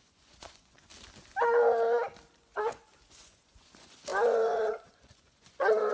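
Young Gascon-cross hound baying: three drawn-out, ringing bays and one short yelp between the first two.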